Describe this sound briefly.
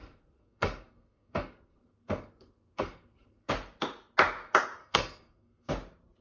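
Hand claps and taps beating out short rhythm patterns, one after another: the rhythms of spoken ingredient names clapped without the words, as a call-and-response rhythm exercise. Louder, brighter claps are mixed with softer taps.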